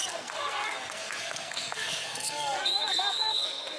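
Basketball game on a hardwood gym floor: the ball bouncing and players' feet and voices calling out, with a steady high tone lasting about a second near the end.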